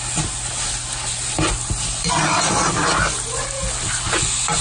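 Metal spoon stirring and scraping blended ginger through tomato paste frying in oil in a metal pot, the mixture sizzling, with a few sharp clicks of the spoon against the pot, the loudest near the end.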